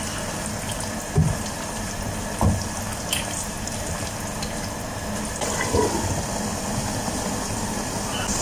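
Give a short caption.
Wooden spatula stirring chicken and peppers in a nonstick pan of simmering tomato sauce.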